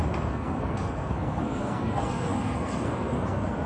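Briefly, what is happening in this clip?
Steady road traffic.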